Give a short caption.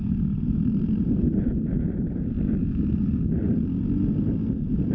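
Off-road motorcycle engine running under throttle on the move, with heavy wind buffeting on the microphone; the sound stays loud and steady.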